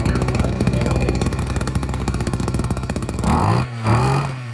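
Maruyama BC20C two-stroke brush-cutter engine running at idle with a fast, even putter, then revved up and back down twice near the end, with a third rev starting as it ends.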